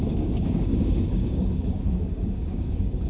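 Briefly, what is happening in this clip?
Freight train of covered hopper cars rolling past at a steady speed: a continuous rumble of steel wheels on rail.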